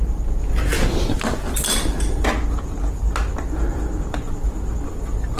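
A sharp knock of a metal tool set down on a wooden workbench, then scattered small clicks, taps and rubs as fingers work at the tyre valve of an electric unicycle's wheel.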